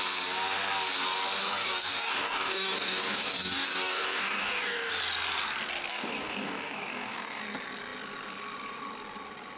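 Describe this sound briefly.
Electric variable-speed sander with a large sanding pad grinding down soft-solder (tin) body filler on a steel VW bus door panel, rough-levelling the freshly tinned seam.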